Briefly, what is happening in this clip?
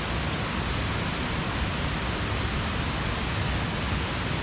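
A steady, even rushing hiss that does not change.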